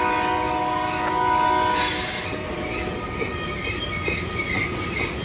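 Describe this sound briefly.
Freight train rolling through a tight curve.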